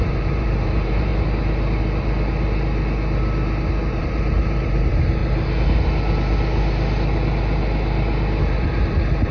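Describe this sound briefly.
A tractor engine running steadily while the Field-Pro sprayer's folding boom unfolds hydraulically.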